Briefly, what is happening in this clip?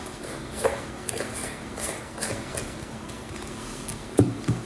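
Kitchen handling noises as spices are spooned into a stainless steel mixing bowl and glass spice jars are set down and opened.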